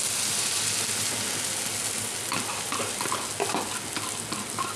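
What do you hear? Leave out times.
Diced onion and bell peppers sizzling in a frying pan as beaten egg is poured over them, the sizzle slowly fading.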